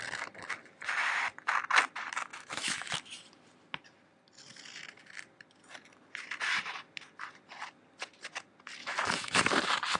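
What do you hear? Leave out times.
Close-up paper and sticker handling.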